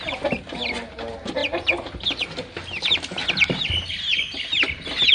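Light Columbian Brahma chickens: many short, high-pitched chick peeps, coming thicker toward the end, over a few lower clucks.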